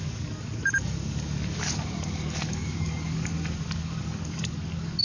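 Steady low outdoor background rumble, with a scatter of short sharp clicks and two brief high tones, one about half a second in and one near the end.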